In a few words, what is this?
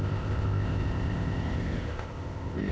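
motorcycle engine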